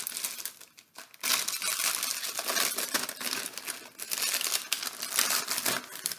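A crinkly plastic snack bag crackling and rustling as it is handled and opened: a short burst at the start, then near-continuous crinkling from about one and a half seconds in until just before the end.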